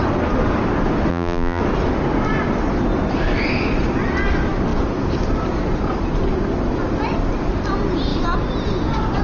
Capturing the sounds down Chatsworth Road through to Elderfield Road
England, United Kingdom, 1 January 2022, 13:28